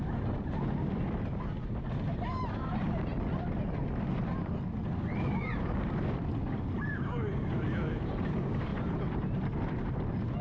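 Steel roller coaster train running along its track, heard from the front seat: a steady low rumble of wheels and wind buffeting the onboard camera, with a few short high squeals.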